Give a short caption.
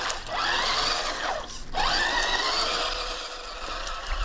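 High-pitched whine of a 1/10-scale SCX10-clone RC crawler's electric motor and geared drivetrain under throttle, wavering up and down in pitch as the truck churns through muddy water, over the hiss of water sprayed by its tyres.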